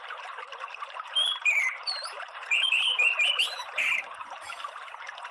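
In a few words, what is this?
thrush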